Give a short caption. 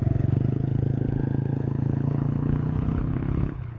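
Thai kite hummer (aek), a bow strung on a bird kite, droning in the wind with a steady, buzzing 'dui-dui' hum.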